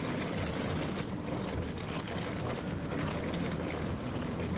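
Steady street noise with car traffic passing on the road and wind on the microphone.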